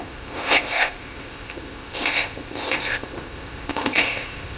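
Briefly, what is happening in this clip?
Small paring knife slicing and chopping garlic cloves on a plastic cutting board: about a dozen separate cuts, irregularly spaced.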